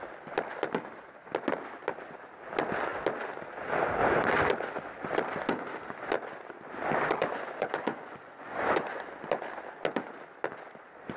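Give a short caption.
Aerial fireworks going off.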